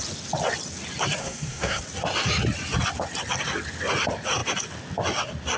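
A Belgian Malinois–American Akita cross dog panting and snuffling: a run of short, irregular breaths and sniffs.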